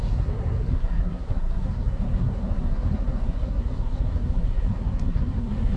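Semi-truck's diesel engine running under light load at low speed, a steady low drone, with a broader hiss coming up near the end.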